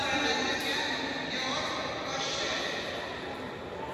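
An announcer speaking into a microphone over the loudspeakers of an echoing indoor swimming hall, over a steady background hubbub.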